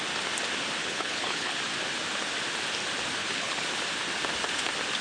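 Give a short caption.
Steady rain falling, a continuous even hiss.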